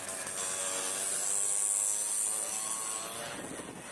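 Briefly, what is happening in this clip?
Small classic motorcycle engine passing close by.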